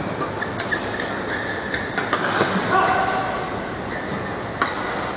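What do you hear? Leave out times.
Badminton rally: sharp racket-on-shuttlecock hits at irregular intervals over a steady murmur of voices.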